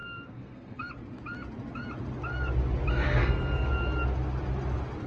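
Whistling: a held clear note, then a run of about five short rising-and-falling chirps, then another held note. A short harsh rasp breaks in about two and a half seconds in.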